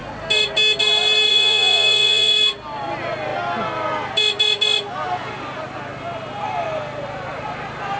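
A vehicle horn honking: two short toots, then a long blast of about two seconds, and a little later three quick toots, over the voices of a crowd.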